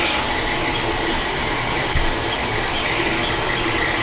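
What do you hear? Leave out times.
Steady room background noise, an even hum and hiss.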